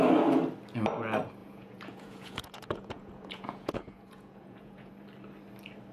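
Ceramic plates and bowls clinking and knocking against each other as food is moved onto a small plate, with a run of sharp clinks in the middle. A short louder sound comes right at the start.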